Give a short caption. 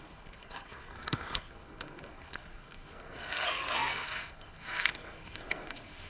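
Handling noises from feeder fishing tackle in a boat: a few sharp clicks and knocks.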